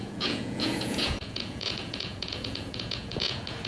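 Home-built Minipulse Plus pulse induction metal detector sounding through its speaker. A couple of soft hissing responses come in the first second or so as a small ring is passed about 30 cm from the coil. From about one and a half seconds in, the speaker crackles with fast, irregular clicks, the sound of the threshold set near its most sensitive point.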